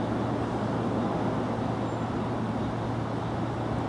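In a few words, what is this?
background noise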